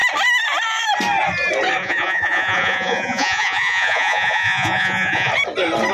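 Gamefowl roosters crowing over one another, several calls overlapping without a break, with clucking mixed in.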